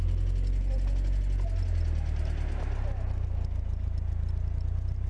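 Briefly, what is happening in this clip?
Loud, steady low rumble of wind and road noise on a bicycle-mounted microphone while riding along a street, with faint voices in the background.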